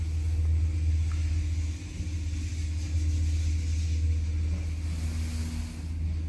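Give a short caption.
Passenger lift car travelling.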